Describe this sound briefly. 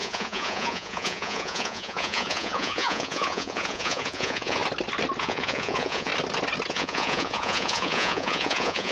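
A flock of young chickens crowded together in a coop: a steady din of calls and clucking over a dense patter of small clicks and rustling.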